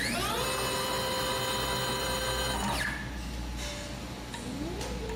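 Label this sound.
taping machine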